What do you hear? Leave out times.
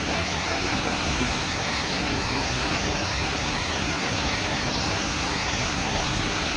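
Water rushing and splashing steadily as it cascades over rock steps into a stream.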